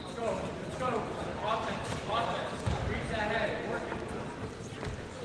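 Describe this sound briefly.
Voices of spectators and coaches calling out in a large gym during a wrestling bout.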